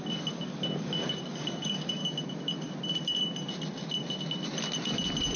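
A small bell on a running beagle jingling in quick, irregular taps with its strides, loudest midway as the dog passes close. Wind rumbles on the microphone near the end.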